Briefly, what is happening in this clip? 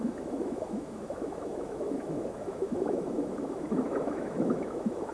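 Underwater bubbling and gurgling water sound, dense and irregular.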